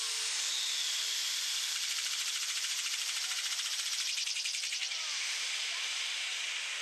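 Light pro stock pulling tractor's turbocharged diesel engine running flat out under load as it drags the sled, with a high whine on top. The sound pulses rapidly for a few seconds midway through.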